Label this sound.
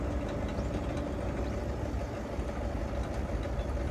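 machine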